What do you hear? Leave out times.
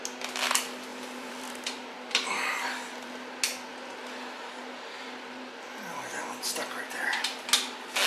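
A torque wrench's ratchet clicking in short back-and-forth strokes, run after run, as Loctited bolts on a GM 8.2 10-bolt rear axle's limited-slip differential carrier are run down before being torqued. A steady low hum runs underneath.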